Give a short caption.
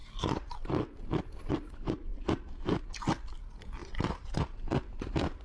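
A person biting and chewing hard ice close to the microphone.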